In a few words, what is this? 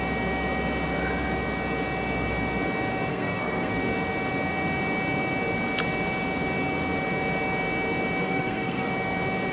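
train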